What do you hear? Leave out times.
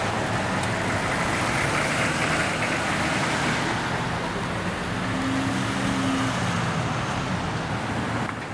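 Road traffic: cars and SUVs passing close by one after another, the tyre and engine noise swelling with each pass.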